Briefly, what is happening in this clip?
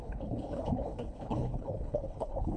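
Muffled churning water and bubbles heard with the camera underwater in its housing, with scattered sharp clicks and knocks throughout.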